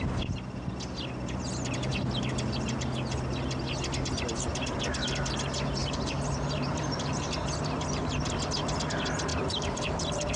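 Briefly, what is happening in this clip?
Tree sparrows chirping, many short, rapid high chirps repeated throughout, over a steady low hum.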